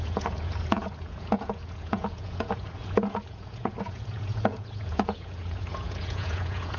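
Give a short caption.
Wooden spoon stirring a simmering stew in a cast-iron wok.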